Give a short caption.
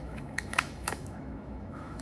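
A Kinder Joy egg's foil lid and plastic spoon and cup being handled: a handful of sharp plastic clicks and light crinkling.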